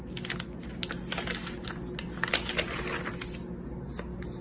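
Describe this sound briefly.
Paper pages of a spiral-bound notebook being turned by hand, rustling in two bouts.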